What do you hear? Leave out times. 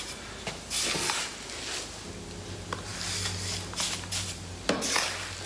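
Hand trowel scraping and scooping through damp cement mix in a plastic tub and packing it onto a leaf mould: a run of irregular scrapes and soft slaps.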